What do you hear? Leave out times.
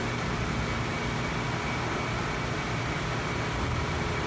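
Industrial machinery running: a steady mechanical hum with several tones over a hiss.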